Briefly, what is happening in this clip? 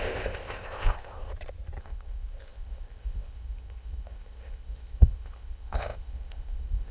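Muffled underwater sound through a GoPro's waterproof housing.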